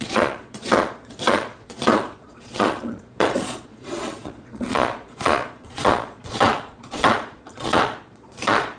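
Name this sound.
knife chopping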